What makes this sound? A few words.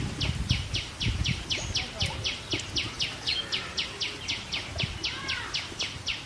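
chirping animal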